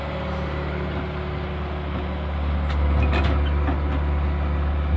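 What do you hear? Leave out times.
John Deere 120 excavator's diesel engine running as the machine works its boom, bucket and swing.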